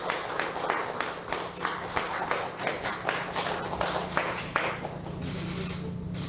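A small group of people clapping in a room: scattered, uneven claps that fade out about five seconds in, over a steady low hum.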